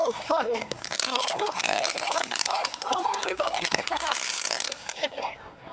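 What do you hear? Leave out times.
Consumer fireworks going off.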